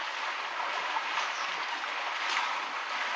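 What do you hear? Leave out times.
Steady rush of a shallow river flowing past, with scattered splashes and sloshes from African elephants wading and drinking in the water.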